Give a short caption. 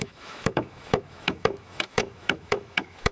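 Hammer driving nails into rough-sawn wooden floor planks.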